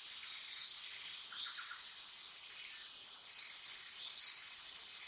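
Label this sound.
bird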